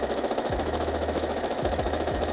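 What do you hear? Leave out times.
Brother electric sewing machine running steadily at speed as it stitches through fabric.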